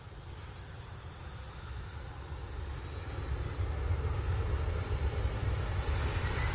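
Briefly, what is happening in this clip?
Twin turbofan jet engines of a JASDF U-4 (Gulfstream IV) throttling up as the jet rolls along the runway, likely for takeoff.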